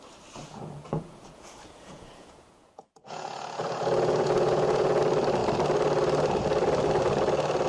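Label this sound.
jigsaw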